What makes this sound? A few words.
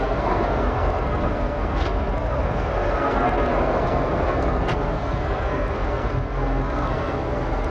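truck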